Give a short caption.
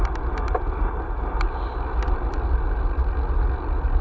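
Wind buffeting the microphone of a camera riding on a moving vehicle, over a steady rumble of tyres on asphalt, with small rattling clicks scattered throughout.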